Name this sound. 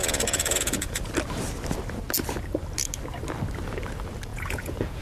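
fishing reel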